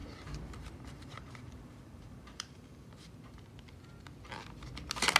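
Clear plastic clamshell packaging being handled and pried open, with faint scattered clicks and crinkles and a brief burst of louder plastic crackling about four and a half seconds in.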